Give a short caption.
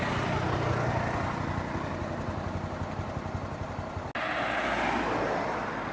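Road traffic: motorcycles and cars passing one after another, each pass-by swelling and fading over a steady engine hum.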